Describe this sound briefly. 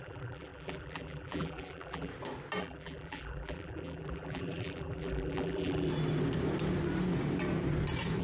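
Snail meat stir-frying in a sizzling pan with chili sauce just stirred in. A utensil scrapes and taps against the pan in scattered clicks.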